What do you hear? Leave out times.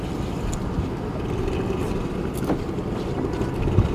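Steady low rumble of a sportfishing boat out on the water, with scattered light clicks and knocks from handling on deck.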